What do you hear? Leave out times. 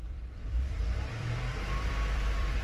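A Chevy Tahoe's engine running, heard from inside the cab.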